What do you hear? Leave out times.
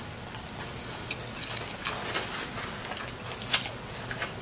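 A person chewing a mouthful of pepperoni pizza, with scattered sharp clicks and smacks of the mouth at irregular intervals. A faint steady low hum runs underneath.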